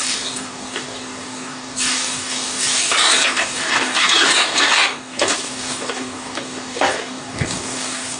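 Plastic bag crinkling and rustling as napa cabbage leaves are pulled out of it, with a longer burst of rustling and handling in the middle, then a few sharp knocks of plastic containers and kitchenware. A steady low hum runs underneath.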